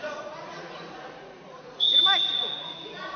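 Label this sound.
whistle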